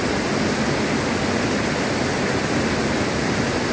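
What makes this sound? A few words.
river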